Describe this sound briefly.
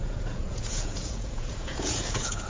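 Cabin noise of an MG Astor SUV on the move.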